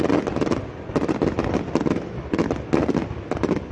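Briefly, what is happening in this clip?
Fireworks going off.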